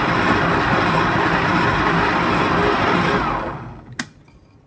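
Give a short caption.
Electric stand mixer kneading bread dough, its motor running steadily.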